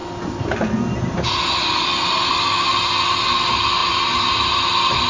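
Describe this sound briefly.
Haas VF-0 umbrella tool changer cycling: a few light clunks as the carousel moves in under the spindle.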